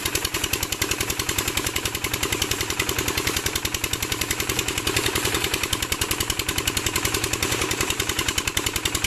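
8 HP single-cylinder diesel engine driving a tubewell water pump, running steadily with an even, rapid thudding of about ten beats a second.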